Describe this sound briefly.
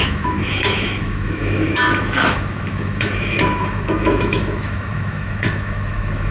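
Light metal-on-metal clinks and taps of a steel caliper being set against and into the bore of a steel tractor steering arm on a steel table.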